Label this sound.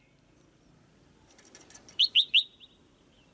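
bulbul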